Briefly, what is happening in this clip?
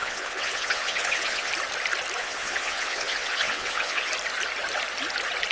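Aquarium water bubbling and trickling steadily, a dense patter of tiny bubble pops from the tank's aeration.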